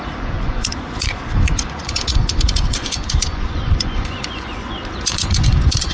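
Metal climbing gear being handled: carabiners and quickdraws clicking and clinking in irregular sharp clicks that come in clusters, over a low rumble.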